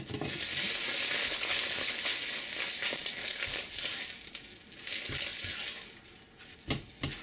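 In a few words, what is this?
frying egg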